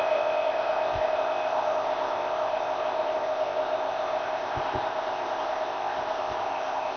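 A Spanish-language TV commentator's long, held goal cry, "¡Gooool!", on one steady note over a cheering stadium crowd.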